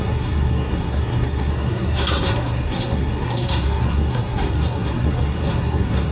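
A few scattered clicks and light knocks over a steady low hum: a glass pane being tipped up and lifted out of a steel window frame, with two clicks right at the start, one about two seconds in and one near the end.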